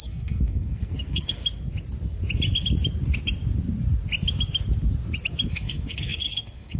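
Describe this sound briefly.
European goldfinch twittering in short runs of high chirps.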